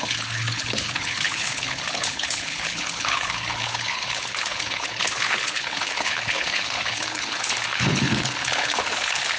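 Pork skin deep-frying in hot oil in a wok: a steady sizzle with scattered pops and crackles, and a slotted metal ladle stirring and clinking against the wok. A brief low thud comes about eight seconds in.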